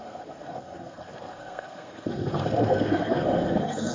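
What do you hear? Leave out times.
Scuba regulator breathing heard underwater.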